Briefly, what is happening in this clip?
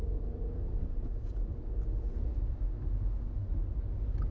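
Road noise inside a moving car on a wet road: a steady low rumble of engine and tyres.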